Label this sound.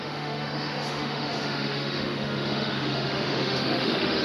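engine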